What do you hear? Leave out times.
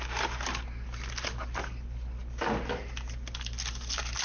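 Trading-card packs being torn open by hand, the wrappers crinkling and tearing in irregular bursts, with cards handled and shuffled.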